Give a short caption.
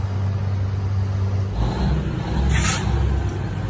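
Moulding sand thrown by shovel into a steel casting flask.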